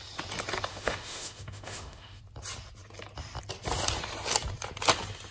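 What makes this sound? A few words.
wrapping paper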